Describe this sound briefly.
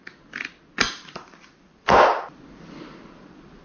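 Paper rustling and crinkling as a helmet's instruction booklet and paper inserts are handled, broken by about six sharp clicks and taps.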